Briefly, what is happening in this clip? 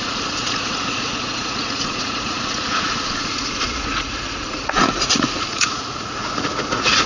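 Suzuki outboard motor idling steadily.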